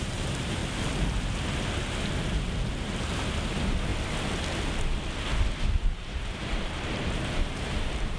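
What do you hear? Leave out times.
Heavy rain pouring down.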